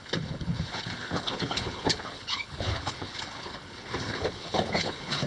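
Footsteps crunching on a floor of loose rock and gravel in a narrow mine tunnel: faint, irregular short crunches.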